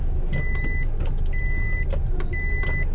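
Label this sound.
reversing alarm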